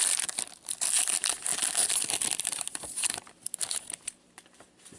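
Trading-card pack wrapper being torn open and crinkled by hand, a dense crackling rustle that thins to a few ticks and dies away after about four seconds.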